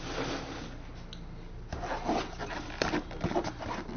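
Cardboard box being handled and slid, with rubbing and scraping of the cardboard and a sharp tap about three seconds in.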